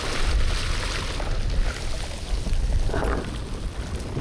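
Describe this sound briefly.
Water streaming and dripping off a cast net full of baitfish held up out of the water.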